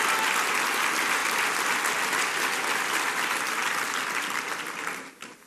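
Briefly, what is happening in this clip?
Audience applauding.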